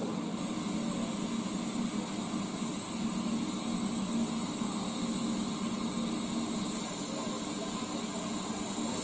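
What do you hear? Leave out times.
BR Standard Class 4MT 4-6-0 steam locomotive 75078 standing with steam escaping, a steady hiss of blowing-off steam.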